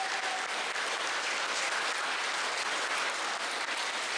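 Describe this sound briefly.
Audience applauding steadily.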